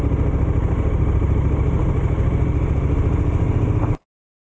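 KTM 1290 Super Adventure S's V-twin engine running steadily at low revs as the bike rolls slowly, a low even pulsing. It cuts off abruptly a little over four seconds in.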